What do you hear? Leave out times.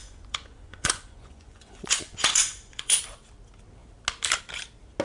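Walther PDP 9mm pistol being field-stripped by hand: a string of sharp metallic clicks and snaps as the slide is worked and pulled off the frame.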